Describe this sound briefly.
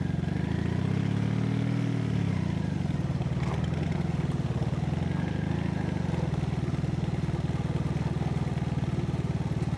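Motorcycle engine running, picked up close by a camera mounted on the bike.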